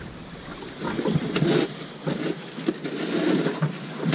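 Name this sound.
spoon and jar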